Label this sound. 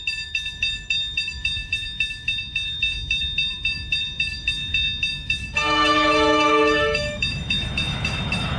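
train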